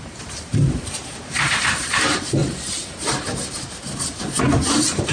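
Hand wiping and rubbing the plastic swivel base of a CRT monitor in several soft strokes, with one sharp knock a little under a second in.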